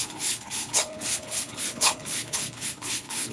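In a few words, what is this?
spray bottle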